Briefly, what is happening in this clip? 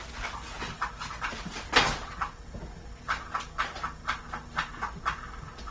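Kittens moving and playing: irregular light taps and scuffles.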